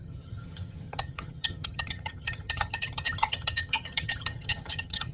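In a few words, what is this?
spoon stirring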